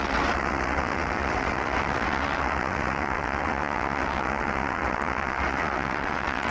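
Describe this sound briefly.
Freight train of rail tank wagons rolling past on the track: a steady rumbling hiss of wheels on rails.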